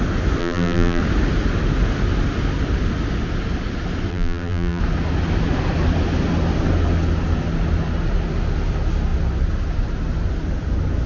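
Mediterranean surf washing onto a pebble beach, a steady rush of waves, with a low engine drone underneath that is strongest midway.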